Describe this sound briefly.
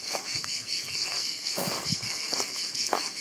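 A steady, high-pitched insect chorus shrilling throughout.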